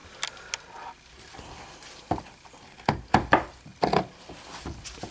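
A severed horse hoof being handled on a work table: a string of separate short knocks and clicks as it is picked up and turned in a gloved hand.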